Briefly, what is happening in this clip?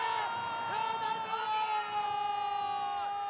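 A TV football commentator's goal call: one long held shout that slowly falls in pitch, greeting a goal as it is scored.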